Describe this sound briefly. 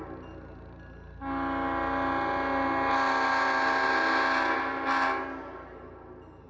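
Leslie Supertyphon S5T five-chime train horn with bronze bells sounding its chord: a short blast.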